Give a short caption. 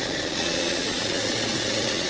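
Craftsman 113 belt-driven table saw running free with no wood being cut, a steady, smooth whine like a jet engine. The motor drives the blade through machined pulleys and a lathe belt, which run without the clunk of the stock parts.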